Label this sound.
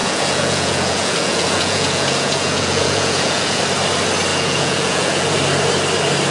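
boat engine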